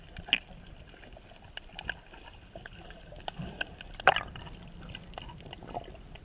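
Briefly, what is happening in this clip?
Muffled underwater water noise, gurgling and sloshing, with a few sharp clicks.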